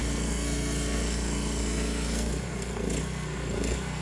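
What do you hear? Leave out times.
Petrol-engine pressure washer running, with the hiss of its spray jet on wet concrete.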